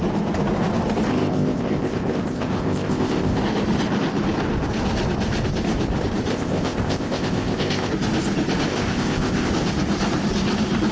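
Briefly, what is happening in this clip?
BR Standard Class 4 2-6-4 tank steam locomotive 80002 running at speed, heard from alongside its cab: a steady, loud rush of running noise with the wheels clicking over the rail joints.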